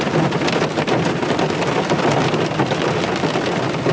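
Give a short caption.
Rain mixed with half-melted snow and graupel pattering steadily on a car's windshield, heard from inside the car.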